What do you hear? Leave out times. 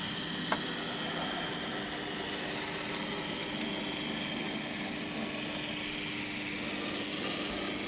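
009 model NG15 locomotive on a Kato 2-8-0 chassis running with its train, its small electric motor humming steadily while wheels click irregularly on the track.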